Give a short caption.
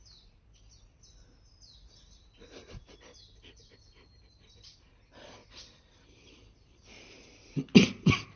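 Small birds chirping in short, high calls, some falling in pitch, scattered throughout.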